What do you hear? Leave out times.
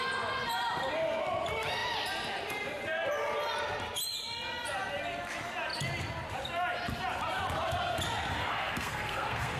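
Overlapping voices of players and spectators talking and calling out in a large, echoing gym, with basketballs bouncing on the hardwood court.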